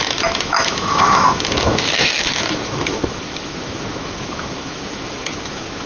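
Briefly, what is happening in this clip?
A glass graduated cylinder and a foam-cup calorimeter being handled. Sodium hydroxide solution is poured into the cup.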